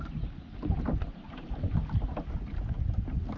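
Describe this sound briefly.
Canoe being paddled across a calm pond: small paddle splashes and knocks under a steady rumble of wind on the microphone.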